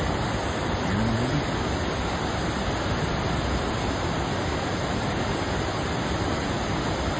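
River water rushing over a shallow, rocky riffle: a steady, even rush.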